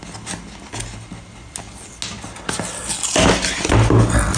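Cardboard phone box handled and opened by hand: a few light taps and clicks, then about three seconds in a louder scraping rustle of cardboard as the lid slides off.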